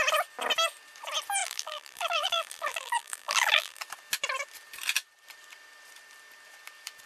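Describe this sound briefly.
A dog making short, high-pitched vocal sounds in bursts.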